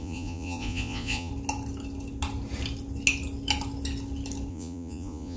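Clear plastic spoon stirring dye powder and a little hot water in a small glass jar, giving irregular light clicks and scrapes against the glass as the powder is worked in to dissolve.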